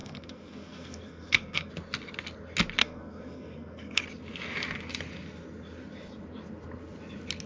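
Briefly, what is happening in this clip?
Light clicks and taps of small metal parts being handled.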